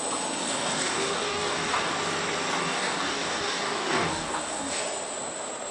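Car assembly plant machinery: a steady, even rushing din with a faint thin whine partway through and a brief swell about four seconds in.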